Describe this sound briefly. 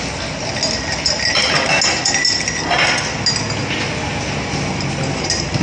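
A long metal spoon clinking against a glass mug as a drink is stirred.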